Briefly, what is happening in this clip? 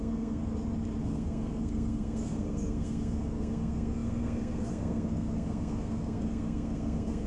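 Diesel engine of a Scania OmniCity 12 city bus, heard from inside the passenger cabin.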